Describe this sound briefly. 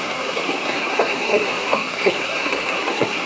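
Desk telephone being dialled.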